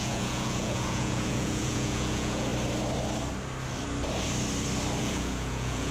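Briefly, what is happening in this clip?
Pressure washer jet spraying the painted metal body panels and wheel of a truck: a steady, loud hiss of high-pressure water over a steady low hum.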